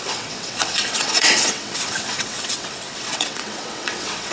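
A few short faint clicks and light tapping handling noises over quiet room tone, the sharpest about one and a half seconds in.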